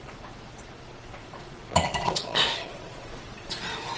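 A wine glass set down on a countertop amid light clatter of cutlery and a food container: a short cluster of clinks about halfway through, after a quiet stretch.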